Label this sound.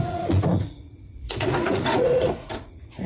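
embroidery machine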